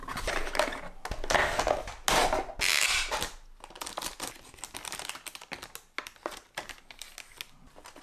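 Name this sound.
wrapping paper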